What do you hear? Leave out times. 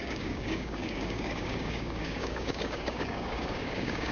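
Steady wind rumble and road noise on an action camera's microphone while riding a bicycle, with small rattles throughout.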